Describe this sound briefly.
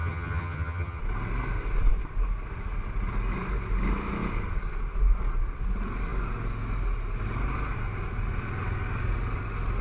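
CFMoto X5 ATV engine running as the quad is ridden over rough dirt trail.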